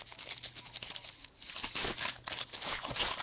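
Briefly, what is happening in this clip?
Trading-card pack wrapper being slit and torn open and the cards pulled out: rapid, irregular crinkling and rustling of the wrapper.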